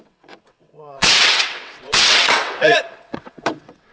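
Two rifle shots from a lightweight titanium and carbon-fiber AR-15, about a second apart, each fading out over about half a second.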